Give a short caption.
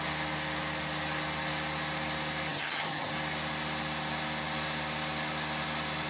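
Milling spindle of a Voortman beam-processing machine running, a steady whine of several tones, as its cutter mills a bevel into a steel beam flange.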